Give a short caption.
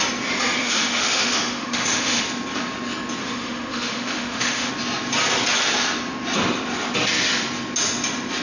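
Irregular metallic clinks, knocks and rubbing as a garage door extension spring and its steel safety cable are handled and fitted against the door's metal track.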